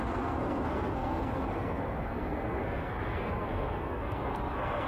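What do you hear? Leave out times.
Boeing 747SP's four jet engines at takeoff power as it lifts off and climbs out: a loud roar that builds to a peak as the jet passes.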